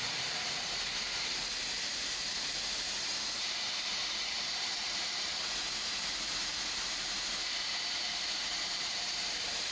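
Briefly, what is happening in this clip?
Compressed air hissing through a Gema OptiCenter powder-coating system during a colour change, over a steady rush of air.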